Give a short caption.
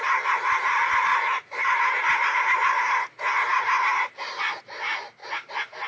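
Wild boar in heat calling: fast runs of short pulsing calls that at times run together into longer stretches. It is a recorded lure call played by boar hunters to draw in pigs.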